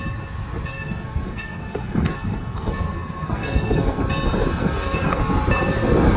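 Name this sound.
steam locomotive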